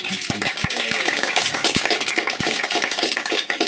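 Applause from a small audience: a dense, irregular patter of hand claps in a small room.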